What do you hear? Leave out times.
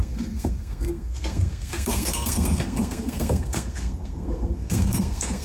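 Fancy pigeons in a wire cage: faint cooing and movement on the cage floor, with a few sharp knocks.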